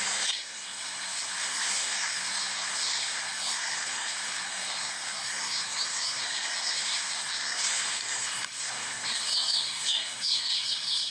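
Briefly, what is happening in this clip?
Birds calling in short, quick high notes over a steady hiss.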